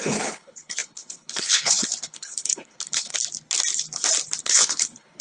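Foil baseball-card pack wrappers crinkling and rustling in a string of irregular bursts as they are handled and pulled off the hands.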